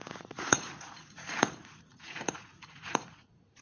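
Metal spoon stirring a thick mix of cream, crumbled biscuits and chopped nuts in a ceramic bowl: soft scraping, with four sharp clinks of the spoon against the bowl about a second apart.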